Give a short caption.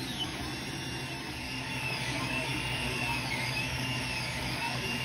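Ender 3 Pro 3D printer printing: its stepper motors whine in repeated rising-and-falling tones as the print head speeds up and slows down through each move, over the steady hum of its cooling fans.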